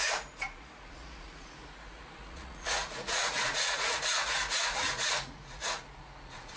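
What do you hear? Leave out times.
Hand backsaw cutting dovetails in hardwood: four bursts of quick back-and-forth rasping strokes with short pauses between.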